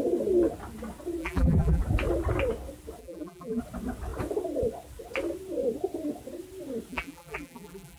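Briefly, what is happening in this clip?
Domestic pigeons cooing faintly.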